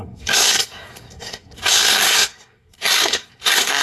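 Cordless power tool run in four short bursts, working a U-joint out of the driveshaft yoke.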